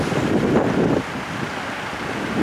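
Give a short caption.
City street traffic going by.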